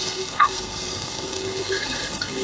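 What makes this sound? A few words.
room tone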